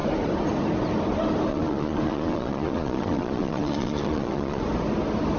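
Great spotted woodpecker pecking at a spruce cone wedged in a tree-trunk anvil: a quick run of light taps about three and a half seconds in, over a steady low background rumble.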